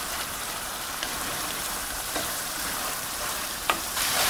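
Arborio rice and leeks sizzling faintly in an enameled cast-iron pan as a spatula stirs them, with a few light clicks. The wine has nearly cooked into the rice, and it is being sautéed before the water goes in.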